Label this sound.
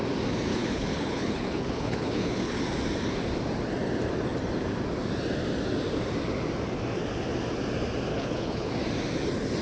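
river water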